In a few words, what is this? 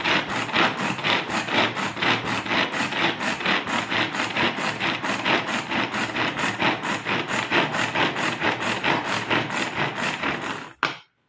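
vegetable chopper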